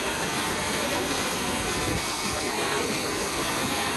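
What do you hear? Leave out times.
Floodwater rushing past in a fast, steady torrent, heard as a continuous rushing noise.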